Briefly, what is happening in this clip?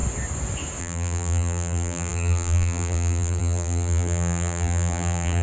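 Insects trilling, a steady high-pitched drone that doesn't change, over a low rumble on the microphone.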